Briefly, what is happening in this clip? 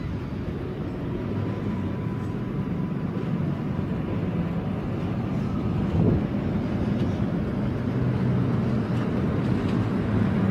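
A motor vehicle's engine running, growing slowly louder.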